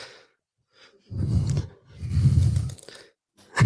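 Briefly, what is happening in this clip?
A person breathing and sighing close to a handheld microphone in a few separate breaths.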